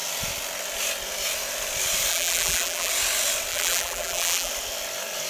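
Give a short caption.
Electric sheep-shearing clippers running with a steady buzz as wool is shorn off a sheep.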